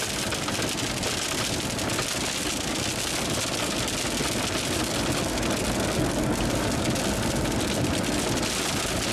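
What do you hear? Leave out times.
Hailstorm: a loud, steady downpour of rain and hail.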